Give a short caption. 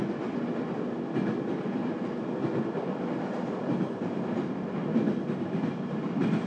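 Inside the cabin of a JR Kyushu 815 series electric train under way: a steady rumble of wheels on rail, with a few sharp clicks from the track scattered through it.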